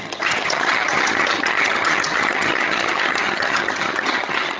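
Audience applauding: dense clapping that starts suddenly and holds steady.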